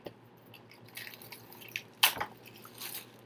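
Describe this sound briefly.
Clear plastic bag crinkling and rustling in scattered bursts as hands pull it off a small box.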